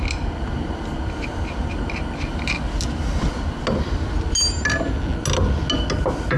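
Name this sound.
hand tools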